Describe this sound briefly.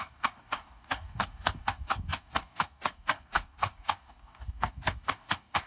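A straightedge screed being sawn back and forth across wet concrete.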